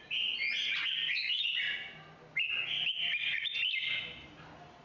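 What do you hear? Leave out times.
Red-whiskered bulbul singing: quick, loud runs of chirping and warbling phrases one after another, broken by a few short pauses.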